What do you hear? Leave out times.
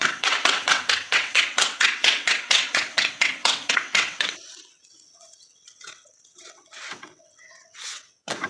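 Roti making at a gas stove with an iron griddle.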